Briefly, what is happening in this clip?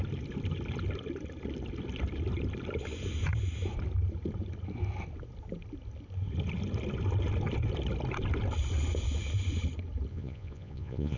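Underwater sound of a scuba dive: a steady, muffled low rumble of water against the camera housing.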